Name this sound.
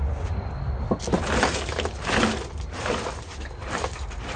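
power saw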